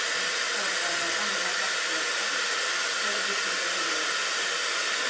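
Hand-held hair dryer running steadily on the floor: a loud, even rush of air with a steady whine on top.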